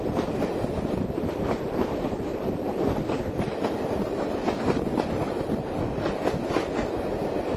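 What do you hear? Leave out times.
Steam-hauled train running, heard from an open carriage window.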